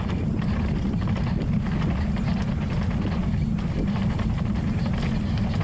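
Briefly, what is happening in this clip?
Wind buffeting the camera microphone as a mountain bike rides fast down a dirt trail, a steady low rush throughout. Short knocks and rattles from the bike break in now and then over the rough ground.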